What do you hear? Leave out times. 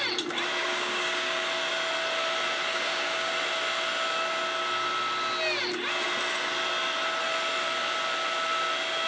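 Hydraulic press's pump motor running with a steady whine while pressing a silver blank into an impression die.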